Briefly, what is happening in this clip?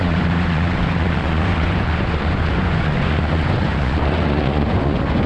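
AutoGyro Cavalon gyroplane in flight: its Rotax 915 iS turbocharged four-cylinder engine and pusher propeller running at a steady note under heavy wind rush on the outside microphone.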